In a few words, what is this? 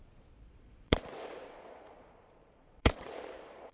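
pistol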